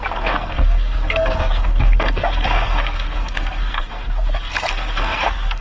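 Strong wind buffeting the microphone over choppy water, with repeated splashes as waves slap the canoe and the paddle digs in.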